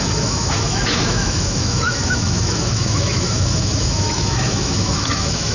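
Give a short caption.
Steady high-pitched drone of an insect chorus, with a few sharp clicks scattered through it.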